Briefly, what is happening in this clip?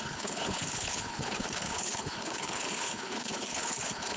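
Wood lathe running while a turning tool cuts into the spinning wood blank, a continuous scraping, shaving sound over the lathe's hum.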